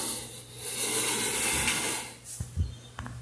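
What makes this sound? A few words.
breathing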